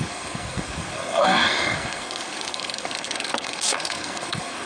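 A short, breathy sniff about one and a half seconds in, then a few sharp clicks of handling noise.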